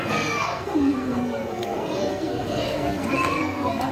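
Busy restaurant chatter: many overlapping voices, children's voices among them, with no single clear speaker.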